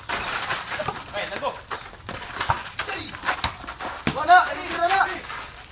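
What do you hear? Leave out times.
Outdoor pickup basketball: players' voices calling out in short bursts, with the knocks and thuds of the ball and feet on the court.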